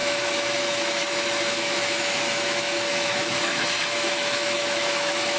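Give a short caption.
A few light knocks and clicks of handling.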